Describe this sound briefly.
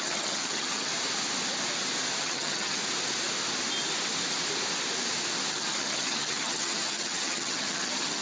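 Steady rushing of water falling down a man-made waterfall wall.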